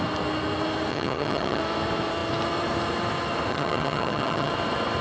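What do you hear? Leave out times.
Sur-Ron electric dirt bike's motor and drive whining while riding.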